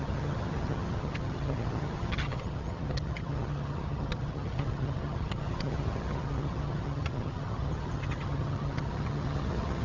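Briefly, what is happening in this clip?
Steady rushing outdoor noise with a low rumble.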